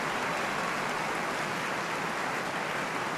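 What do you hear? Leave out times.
Theatre audience applauding steadily.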